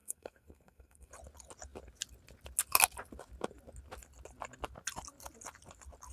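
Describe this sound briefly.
Close-miked chewing and crunching of curried chicken feet, a run of sharp crackles and wet clicks.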